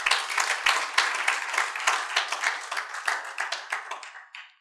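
Audience applauding in a room, the clapping dying away about four and a half seconds in.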